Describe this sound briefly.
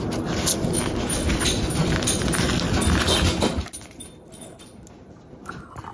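A paper cupcake liner crinkling and crackling as hands peel it off and crumble a dog cupcake, with many small clicks.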